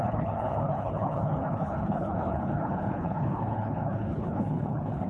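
M40 compact street sweeper's engine and fan running steadily as the machine drives slowly along, an even mechanical hum.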